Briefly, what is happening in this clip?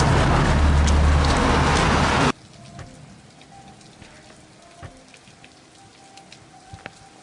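Steady rain falling on wet paving, with a low rumble underneath.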